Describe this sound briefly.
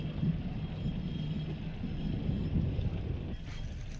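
Wind buffeting the microphone and sea water sloshing around a small outboard boat.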